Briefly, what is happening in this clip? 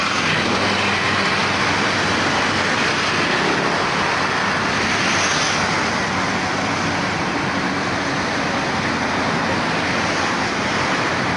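Steady road traffic noise.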